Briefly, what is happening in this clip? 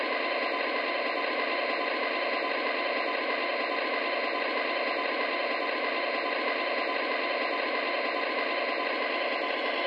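Onboard sound system of an MTH RailKing Imperial ES44AC O-gauge model locomotive playing its GE diesel engine sound, running steadily through the model's small speaker with no deep bass.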